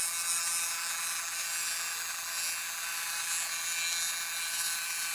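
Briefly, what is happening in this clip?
Electric scroll saw running steadily while its blade cuts a curve in a coconut-wood board.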